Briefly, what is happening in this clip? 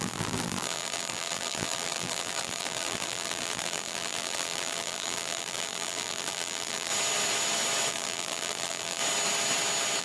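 A Simoniz 1800 PSI electric pressure washer's jet spraying onto a concrete patio slab, a steady hissing rush of water.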